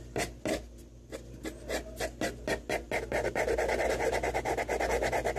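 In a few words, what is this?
pencil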